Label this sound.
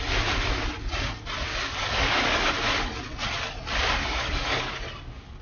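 wind and rain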